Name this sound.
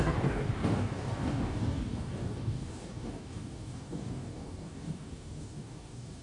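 thunder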